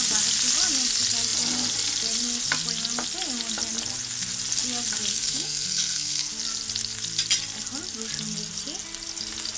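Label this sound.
frying onions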